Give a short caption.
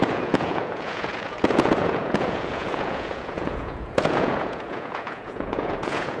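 Consumer firework cake (multi-shot battery) firing shot after shot amid dense crackling, in runs broken by short pauses.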